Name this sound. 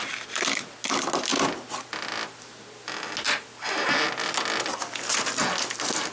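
box cutter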